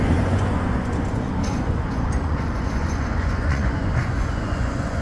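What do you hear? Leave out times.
Bombardier Flexity 2 tram running past on street track.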